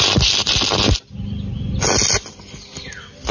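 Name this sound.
arc welder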